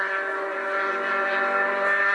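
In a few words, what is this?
race car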